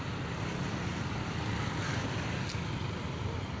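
Steady road and traffic noise heard while moving in traffic: a continuous low rumble of engines and tyres with no distinct events.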